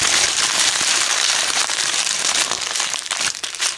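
Silver foil gift wrapping crinkling as it is pulled open by hand: a continuous run of small, dense crackles.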